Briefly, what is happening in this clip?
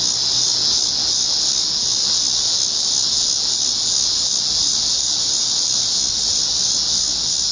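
1975 Lakewood P-223 box fan with its Westinghouse motor running steadily, the motor humming low under a loud, high, steady buzzing; the owner thinks the fan will probably need some oil.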